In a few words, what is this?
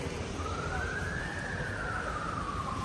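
siren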